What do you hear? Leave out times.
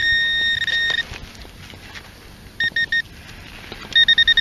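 Garrett handheld pinpointer sounding its high alert tone in on-off bursts of uneven length as the probe is moved through loose soil around a buried metal target.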